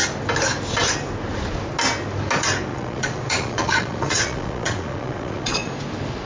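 Spoon stirring thick mole sauce in a small stainless-steel saucepan, clinking and scraping irregularly against the pan, over a low steady hum. The clinks stop a second or so before the end.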